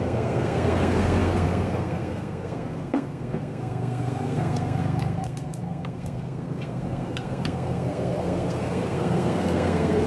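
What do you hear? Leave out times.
Road traffic going by.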